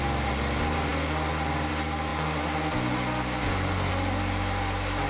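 Wood lathe running steadily with a parting tool cutting into the spinning wooden handle, parting it off from the chuck.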